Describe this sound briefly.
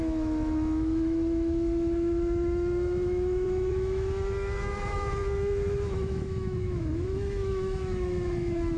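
Sport motorcycle engine running hard at high revs, heard from on the bike at speed with heavy wind noise on the microphone.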